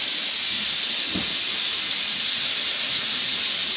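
A steady high-pitched hiss, unchanging throughout, with one soft thump about one and a half seconds in.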